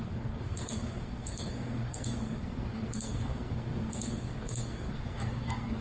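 About seven faint clicks from computer controls, spaced irregularly half a second to a second apart, some in quick pairs, over a low steady room hum.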